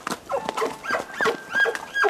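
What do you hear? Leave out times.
Elk bugle call blown through a grunt tube by a rider on horseback.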